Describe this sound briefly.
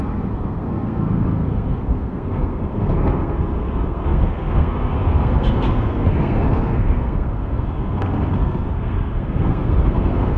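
Wind and road noise from a Yamaha Aerox 155 scooter under way, buffeting the handlebar-mounted camera's microphone as a steady low rumble, with the scooter's engine running underneath.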